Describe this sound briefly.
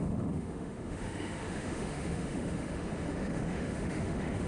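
Motorcycle riding along a dirt road.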